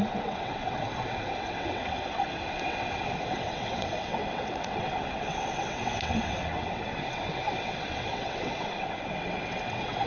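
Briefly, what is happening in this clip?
Underwater sound of scuba breathing.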